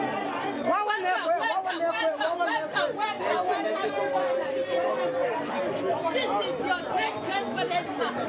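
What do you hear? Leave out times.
Crowd of people talking and calling out at once, many overlapping voices.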